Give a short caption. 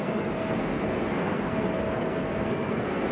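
Steady rush of wind and the motor and propeller of a model flying wing in flight, heard from the onboard camera.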